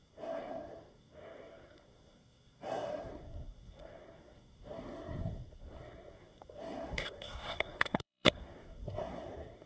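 A hiker breathing hard in and out, about one breath a second, while climbing a steep mountain trail. Near the end comes a quick cluster of sharp clicks and knocks, and the sound cuts out for a moment.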